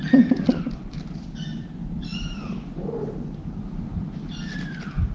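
Kittens mewing: about four short, high-pitched mews, each falling in pitch, the loudest about half a second in.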